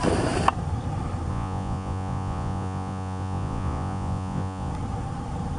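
A steady low outdoor rumble, like distant traffic or wind. In the first second a brief rushing burst sounds, with a sharp click at its start and end.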